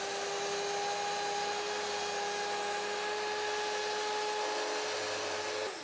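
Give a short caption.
Festool plunge-cut track saw with a fine-finish, many-toothed tungsten-carbide Freud blade, cutting all the way through solid beech along its guide rail.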